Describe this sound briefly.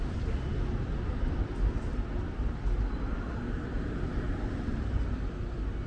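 City street ambience by a busy road.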